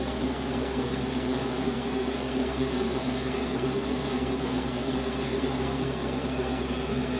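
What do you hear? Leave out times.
Spray-booth extraction fan running with a steady hum.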